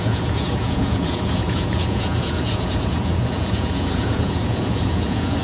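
Sponge dauber dabbing and rubbing ink onto cardstock through a paper template: faint, quick, repeated scratchy strokes, as the ink is blended to shade a die-cut balloon shape.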